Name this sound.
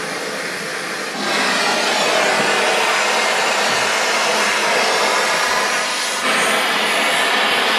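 motor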